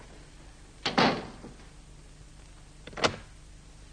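A door being shut, with a noisy thud about a second in, followed about two seconds later by a single sharp click at the door.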